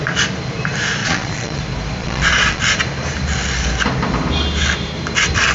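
Chalk scratching on a small chalkboard as letters are written: a series of short, faint scratchy strokes with brief pauses between them.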